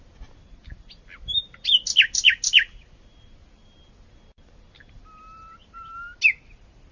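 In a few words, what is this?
songbird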